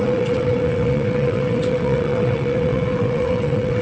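A steady hum at one unchanging mid pitch, over a low background rumble.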